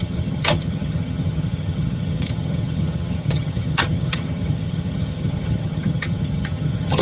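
Chrome trading cards being handled and laid on a stack: a few sharp clicks and taps, about half a second in, around three and a half seconds in and near the end, over a steady low hum.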